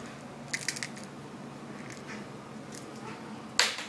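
A few quick light clicks about a second in, then one sharp, loud click near the end.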